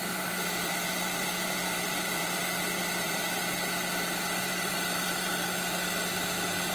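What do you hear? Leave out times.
Steady whirring hum of a small electric fan motor on a workbench.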